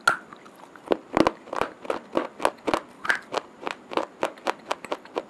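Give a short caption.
Slate pencils bitten and chewed: dense runs of sharp, gritty crunches from the teeth, coming in bursts with short lulls between.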